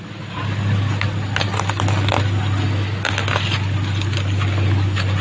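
Pechay (bok choy) being broken off by hand at the base of the stalks: a handful of short, sharp snaps and rustles of crisp stalks and leaves, over a steady low hum.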